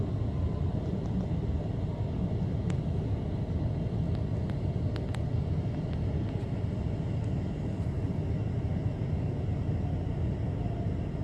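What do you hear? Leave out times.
Steady low rumble inside a stationary car's cabin.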